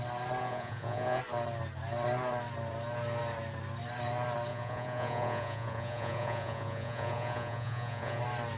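Petrol brush cutter running at high revs while cutting tall, thick grass, its engine pitch wavering and dipping briefly a few times.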